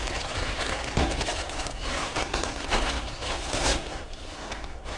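Clear plastic packaging crinkling and rustling steadily as it is handled and pulled open, with one sharp snap about a second in.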